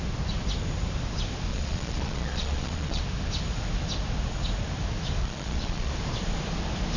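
Wind buffeting the microphone as a steady low rumble, with a bird chirping over it in short high notes, about two a second.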